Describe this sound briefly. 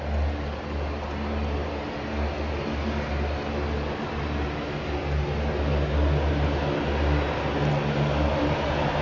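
Beechcraft 1900D's twin Pratt & Whitney PT6A turboprops and propellers on landing and taxi: a steady propeller drone with several hum tones, growing louder as the plane comes closer.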